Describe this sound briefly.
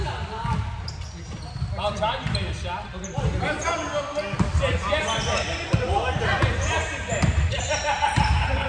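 Basketball thudding on a hardwood gym floor and players' feet running during a pickup game, with the players' shouting voices. Everything echoes in a large gymnasium.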